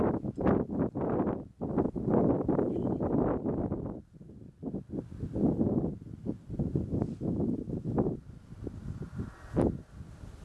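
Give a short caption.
Gusty wind buffeting the microphone, rising and falling in uneven surges.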